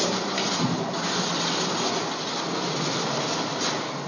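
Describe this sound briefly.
Marker pen writing on flip-chart paper: faint, irregular short scratching strokes.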